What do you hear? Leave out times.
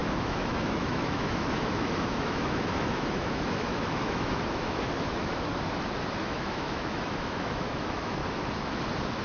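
Ocean surf washing in over a rocky shoreline, a steady rush of breaking waves, with wind on the microphone.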